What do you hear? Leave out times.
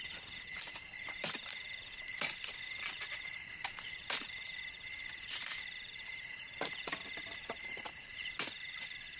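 Night chorus of crickets and other insects trilling in several steady high pulsing tones.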